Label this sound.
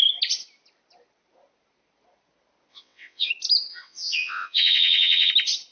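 bird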